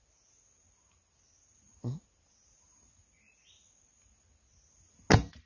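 Insects droning with a high, steadily wavering tone, broken about five seconds in by one loud, sharp crack. A short dull thud comes about two seconds in.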